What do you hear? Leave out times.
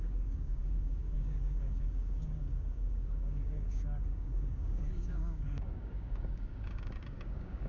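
Steady low engine and road rumble of a moving car heard from inside its cabin.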